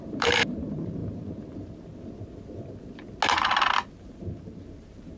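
Small brass blowtorch parts dropped one at a time into a clear jar, clinking twice: a short clink about half a second in, then a longer rattling clatter about three and a half seconds in as a part bounces and settles.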